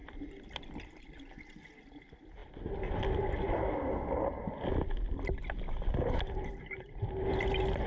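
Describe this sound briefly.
Underwater sound on a diving camera: muffled water moving and gurgling around the housing, with scattered small clicks.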